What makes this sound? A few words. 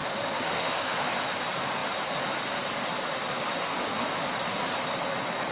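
factory machinery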